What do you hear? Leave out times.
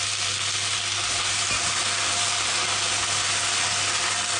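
Onions, peppers and tomato paste sizzling in a hot enamelled pot just deglazed with cabbage cooking water, while a wooden spoon stirs through them.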